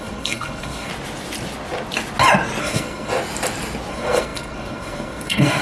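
A man coughs once, sharply, about two and a half seconds in, from the burn of the extremely hot One Chip Challenge chip he has just eaten. There are small mouth clicks and a short breathy burst near the end.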